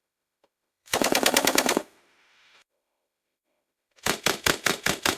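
Two bursts of automatic fire from a tripod-mounted M240B 7.62 mm machine gun. A burst of about eight rapid shots starts about a second in, and after a pause of about two seconds a second, slightly slower burst of about ten shots comes near the end.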